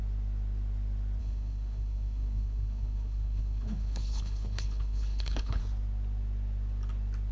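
Steady low electrical hum in the recording, with a few light clicks and scratchy taps clustered about four to five seconds in.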